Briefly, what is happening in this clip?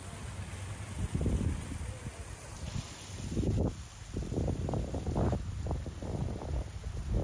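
Wind buffeting the microphone outdoors.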